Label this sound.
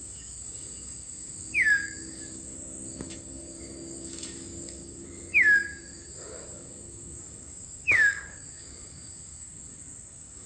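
myna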